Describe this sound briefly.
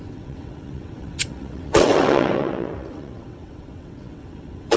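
A 9mm Glock 43X pistol fired about a dozen times in an indoor range.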